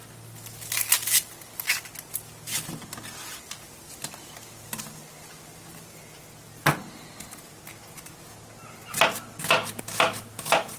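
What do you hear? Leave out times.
Chef's knife chopping an onion on a plastic cutting board.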